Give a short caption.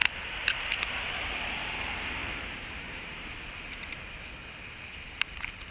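Wind buffeting the microphone, a steady rumble with a hiss that swells and eases, broken by a few sharp clicks.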